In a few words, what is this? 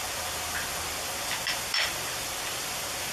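ratchet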